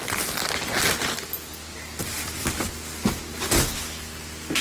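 Handling noise from an embroidered lehenga being moved on its wooden hanger: rustling cloth with scattered clicks and knocks, the loudest about a second in and just before four seconds in, over a steady low hum.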